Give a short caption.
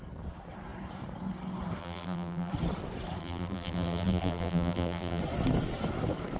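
Semi-trailer fuel tanker truck passing on the highway below, its diesel engine droning with tyre noise.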